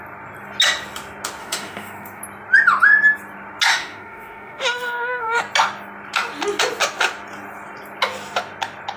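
Young green parrot whistling a short dipping-then-rising note about two and a half seconds in and giving a squeaky call about four and a half seconds in, with sharp clicks scattered through, the loudest about a half and three and a half seconds in.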